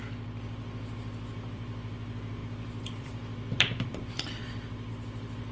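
Steady low electrical hum. About four seconds in come a couple of short clicks and a rustle, the sound of a hand handling the plastic Oreo package.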